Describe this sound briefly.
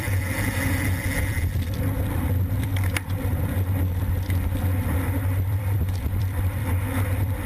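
Wind rushing over the microphone of a bike-mounted camera at racing speed: a loud, steady low rumble.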